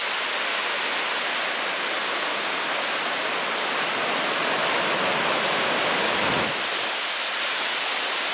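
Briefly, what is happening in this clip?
Small surf breaking and washing up on a sandy beach: a steady rushing wash that swells and ebbs.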